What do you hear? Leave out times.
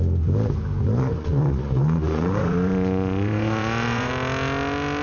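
Next-Gen Ford Ranger Raptor's 3.0-litre twin-turbo EcoBoost V6 through its active exhaust in Baja mode, the loudest setting.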